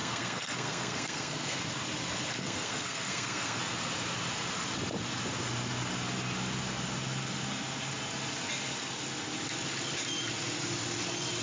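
An engine running steadily with a low hum, with a few faint metallic clicks from handling a steel steering box.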